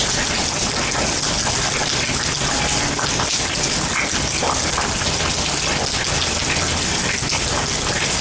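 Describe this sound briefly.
Steady rain: a continuous hiss with many individual drops ticking through it.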